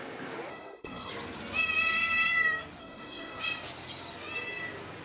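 Domestic cat meowing: one long, high meow lasting about a second, then two shorter meows. A short sharp click comes near the end.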